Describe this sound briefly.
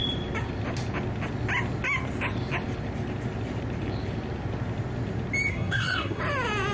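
Four-week-old American bully puppies whimpering.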